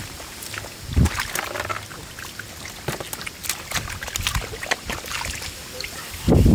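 Water splashing and sloshing in shallow muddy water as hands move through it, with scattered small clicks and crackles and a louder burst near the end.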